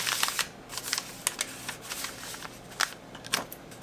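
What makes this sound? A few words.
paper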